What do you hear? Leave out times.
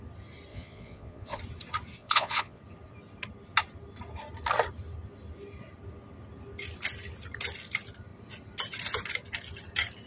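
Metal hand tools and small parts clinking and jangling as they are handled.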